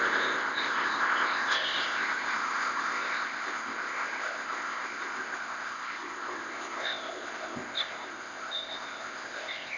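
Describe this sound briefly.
Outdoor ambience with a steady hiss.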